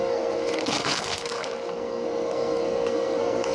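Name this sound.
plastic bag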